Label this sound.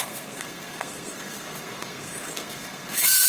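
cordless drill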